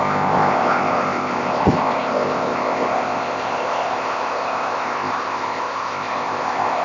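Steady outdoor background noise with a faint low hum, and one brief click about one and a half seconds in.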